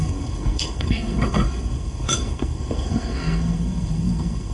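A fork clinking and scraping on a breakfast plate while cutting pancake, with a few sharp clinks scattered through.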